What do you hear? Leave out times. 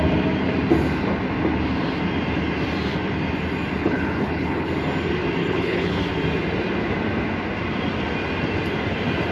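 Passenger coaches of a locomotive-hauled train rolling past at speed, a steady dense noise of wheels on rails.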